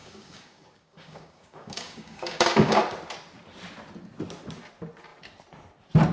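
Wooden kitchen base cabinet being shoved and knocked into place against stud framing: a few knocks and a short scrape about two and a half seconds in, lighter knocks, then a sharp thunk about five and a half seconds in.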